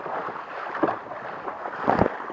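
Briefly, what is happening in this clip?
Dragon boat being paddled hard: the crew's paddle blades dig into and splash through the water in repeated, uneven strokes over the rush of water along the hull.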